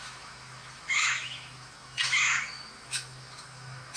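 Potato fork working wet, sandy soil: a short scrape of dirt about a second in, then a sharp click as the tines strike, followed at once by another scrape, and two fainter clicks later.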